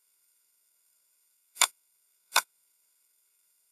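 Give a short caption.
Computer mouse clicks.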